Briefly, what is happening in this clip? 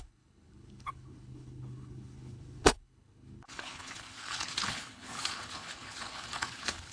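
Three sharp clicks over a faint hum.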